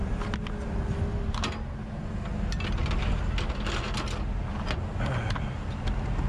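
Metal gladhand couplings and air-hose fittings clinking and clanking as they are handled and set down on a perforated aluminium deck plate, in irregular short knocks, over a steady low engine rumble.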